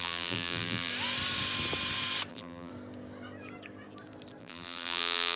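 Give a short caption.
Klatter cordless drill with a twist bit boring holes through white PVC end caps.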